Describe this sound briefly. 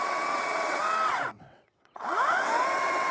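CAT DG631 60V brushless cordless chainsaw cutting thin slices off a Norway maple limb.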